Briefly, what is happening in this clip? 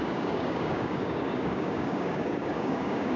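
New York City subway trains in a station: the steady rumble and rattle of an R160 E train pulling into the platform.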